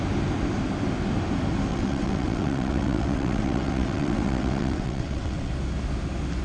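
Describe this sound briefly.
Caterpillar excavator's diesel engine running with a steady low drone.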